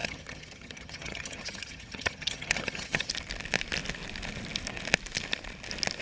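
Skis running through deep powder snow: a steady hiss full of small crackles and clicks.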